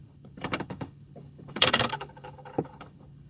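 Fishing tackle being handled: a quick run of clicks about half a second in, a louder scraping rattle about one and a half seconds in and a single click a second later, over a steady low hum.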